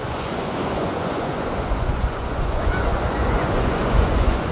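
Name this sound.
ocean waves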